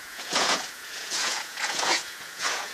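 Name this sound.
footsteps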